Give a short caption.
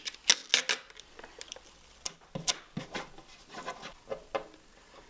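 Protective plastic film being peeled off a new PC case: irregular small crackles and ticks.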